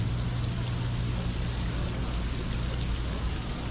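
Steady low hum with running, trickling water from the pumps and aerators of live-seafood tanks.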